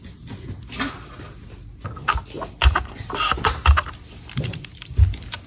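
A string of sharp clicks and knocks, about half a dozen over three seconds, like small hard objects being handled. They are followed near the end by about a second of denser rustling.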